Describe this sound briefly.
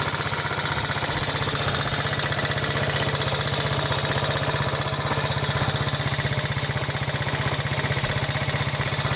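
Honda Z50J Monkey's small 49 cc four-stroke single-cylinder engine idling steadily with a rapid, even putter. It is running well, freshly repaired in the exhaust and carburettor.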